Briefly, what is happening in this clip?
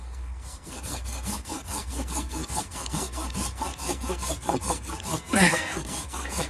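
Folding hand saw cutting through a dead log.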